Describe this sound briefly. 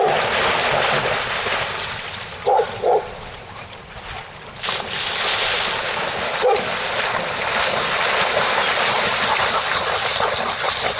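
A dog barking sharply.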